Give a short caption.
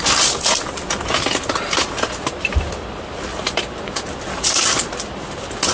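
Faux-fur cover being fitted onto a folding camp chair.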